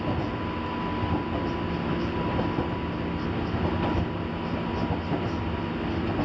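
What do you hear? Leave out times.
JR 201 series armature-chopper electric train heard from inside the carriage while running between stations: steady motor and running-gear whine over wheel-on-rail noise.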